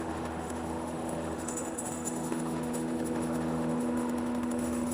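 Light metallic jingling and ticking from a dog's tags and leash hardware as the dog trots beside a slow-moving bicycle, over a steady hum with a few held pitched tones.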